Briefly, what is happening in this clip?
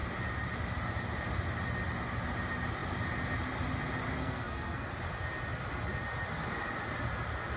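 Crawler dozers' diesel engines running steadily under load, with a thin steady high whine over the drone.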